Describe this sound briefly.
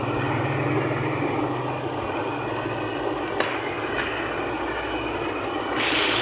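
Steady mechanical background drone, with a few faint clicks of plastic toner-cartridge parts being handled.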